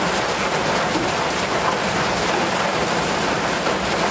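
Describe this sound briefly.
Loud, steady rain on a corrugated metal roof, an even hiss with no let-up.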